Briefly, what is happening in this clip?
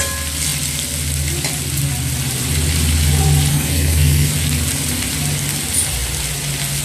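Chopped onions and garlic sizzling steadily in hot oil in a kadai, frying on their way to golden.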